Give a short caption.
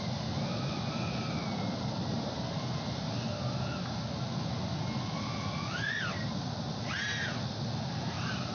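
Brushless motors of a 100 mm mini racing quadcopter whining in flight, the pitch rising and falling as the throttle changes.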